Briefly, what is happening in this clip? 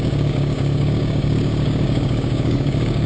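Kawasaki ZX-10's inline-four engine idling steadily, heard loud and close from a camera mounted on the bike's tail.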